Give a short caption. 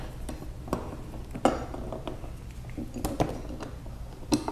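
Scattered metallic clicks and clinks, about half a dozen, some ringing briefly, as a hex-bit speed handle unscrews a motorcycle handrail's bolts and the metal rail is lifted off.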